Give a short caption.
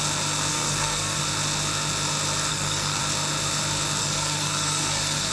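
Steady low electric hum over a faint even hiss, from the tank's aquarium air pump.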